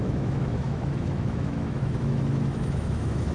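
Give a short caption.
Motorboat engines running steadily under way.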